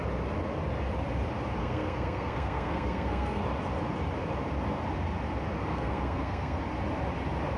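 Steady rumble of an MTR M-Train running through a tunnel, heard from inside the carriage.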